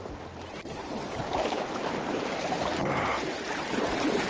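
Water splashing and sloshing around shoreline rocks as a hooked sturgeon thrashes in the shallows, with a few louder irregular splashes.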